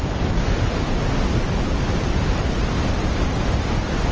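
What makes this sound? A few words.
background noise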